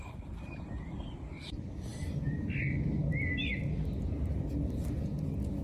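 Outdoor ambience: small birds chirping in short calls, over a low rumble that grows louder about two seconds in.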